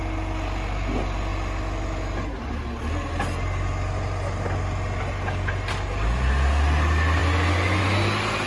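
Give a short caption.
Garbage truck's diesel engine running.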